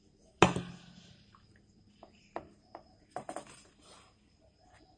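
Stainless steel tumbler and steel plate clinking and knocking together as bottle gourd juice is gathered from the plate into the tumbler. A sharp ringing clank about half a second in is the loudest, followed by a run of lighter clinks and knocks a couple of seconds later.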